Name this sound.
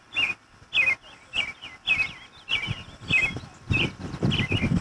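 bird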